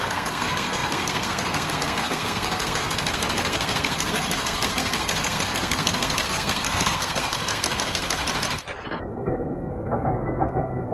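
Wire nail-making machine running at speed: a rapid, even mechanical clatter.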